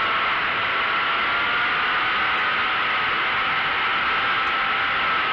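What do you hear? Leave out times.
Radio-controlled model airplane's motor and propeller heard from on board.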